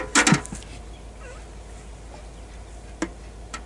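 A few sharp clanks as a metal jerrycan is handled over a metal bucket, then a quiet trickle of liquid poured from the can into the bucket, with a couple of light clicks near the end.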